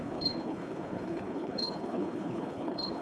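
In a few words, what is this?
camera beep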